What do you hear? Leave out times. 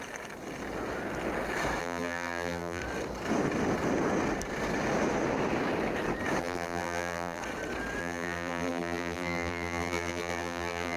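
Skis sliding and scraping over groomed snow.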